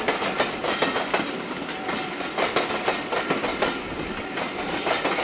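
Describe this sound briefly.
Passenger coaches rolling past over the station pointwork, their wheels clicking rhythmically over rail joints and crossings, with short high tones coming and going.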